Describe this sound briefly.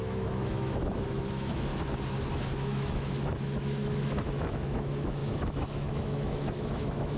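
Tour motorboat's engine speeding up.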